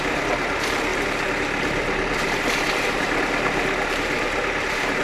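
Steady rushing noise of a sailboat under way at sea, with a few faint clicks.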